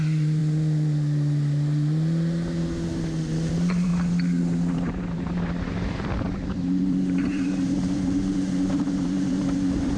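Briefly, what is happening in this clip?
Kawasaki STX-15F jet ski's four-stroke engine running under way.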